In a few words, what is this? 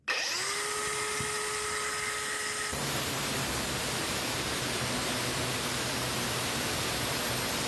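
angle grinder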